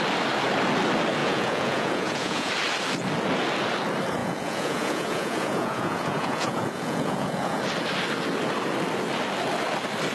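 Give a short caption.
Loud, steady wind noise rushing over a smartphone's microphone on a 50cc moped riding at speed, mixed with the moped's running.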